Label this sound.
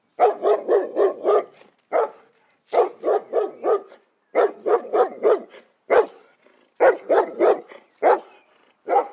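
animal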